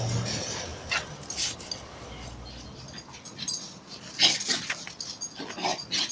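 Puppy at play: a low growl in the first moment, then scattered short knocks and rustles, the sharpest about four and a half seconds in.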